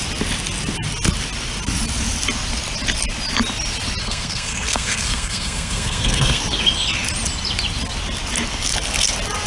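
Masking tape being peeled slowly off gloss paint and sand, faint crackles and ticks over a low background rumble, with one sharp click a little under three and a half seconds in.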